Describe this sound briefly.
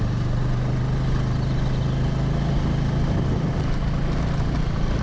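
Motorcycle engine running while the bike is ridden along a rough gravel mountain road, its note rising and falling with the throttle and easing off briefly a few times, over a steady rush of road and wind noise.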